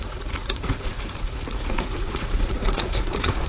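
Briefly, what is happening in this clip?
Mountain bike riding a rough dirt singletrack: tyres crunching over the ground and the bike clicking and rattling over bumps.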